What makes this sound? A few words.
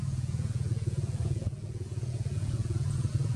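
engine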